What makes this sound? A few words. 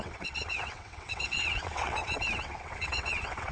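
bird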